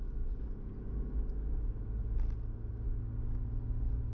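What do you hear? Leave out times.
Jeep engine and road rumble heard from inside the cab while driving slowly, a steady low drone with a few faint clicks.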